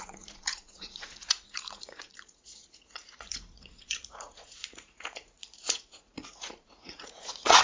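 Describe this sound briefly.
Close-miked chewing of a McDonald's triple cheeseburger and french fries: soft wet mouth clicks and smacks packed closely, with a few louder handling noises.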